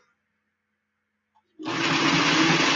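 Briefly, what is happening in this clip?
Electric domestic sewing machine stitching in short runs: a brief blip.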